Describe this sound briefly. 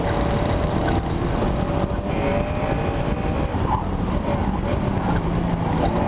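Car engine running hard at high revs on an autocross course.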